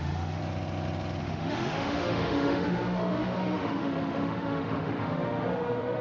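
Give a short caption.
Two outlaw super stock drag cars' V8 engines revving at the starting line.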